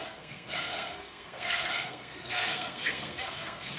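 Cow being milked by hand: streams of milk squirting into a metal pot, a hissing squirt roughly every second as the teats are squeezed in turn.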